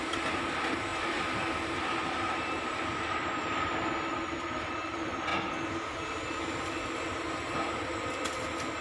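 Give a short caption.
Heavy diesel construction machinery, a rotary bored-pile drilling rig and a crawler crane, running steadily with a constant hum and a high thin whine that slowly drifts up and down in pitch.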